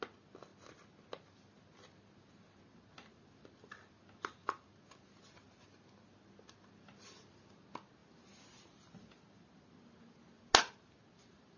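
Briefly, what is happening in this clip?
Small clicks and taps of hands handling and fitting together a corded drill's plastic housing during reassembly.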